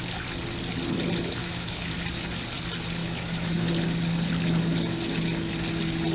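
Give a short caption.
Steady trickle of water from a backyard pond under a low motor hum that wavers slightly in pitch.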